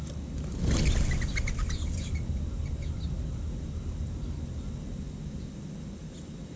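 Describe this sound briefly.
Low rumble of wind on the microphone.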